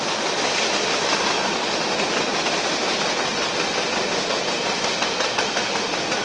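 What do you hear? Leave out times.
Covered hopper cars of a long freight train rolling past: a steady rumble and clatter of steel wheels on the rails.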